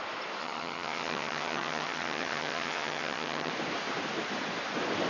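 Small waves washing in at the edge of a sandy beach, with wind on the microphone; the sound grows louder and brighter about half a second in.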